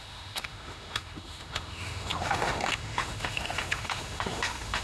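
Cola poured from a can into a glass. A few sharp clicks come first, then about two seconds in the pouring starts: a splashing stream with many small crackling pops of fizz.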